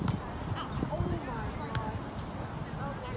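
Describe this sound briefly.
Sharp thuds of a ball being hit or bounced.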